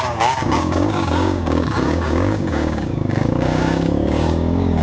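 Dirt bike engines: one revs rapidly up and down until about half a second in, then a steady low-revving engine runs on, growing slightly rougher a few seconds in.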